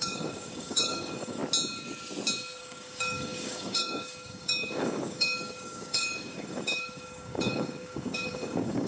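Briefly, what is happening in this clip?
Class 52 steam locomotive 52 8177 drawing its train slowly into the station, with a few swells of rushing noise.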